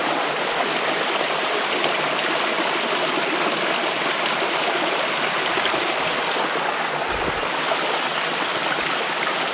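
Running water rushing steadily.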